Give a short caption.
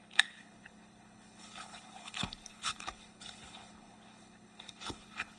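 Kitchen utensils and bowls knocking and clinking during food preparation.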